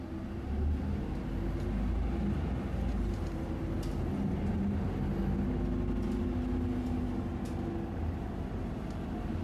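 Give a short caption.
Isuzu Erga city bus running along the road, heard from inside the passenger cabin.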